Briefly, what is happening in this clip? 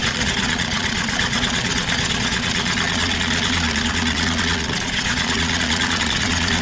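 A De Tomaso Pantera GT4's 5.8-litre Ford 351 Cleveland V8 idles steadily.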